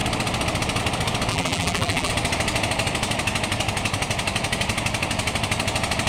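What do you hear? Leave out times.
Engine-driven rice thresher running steadily at a loud, even pitch while bundles of harvested rice stalks are fed into its threshing drum.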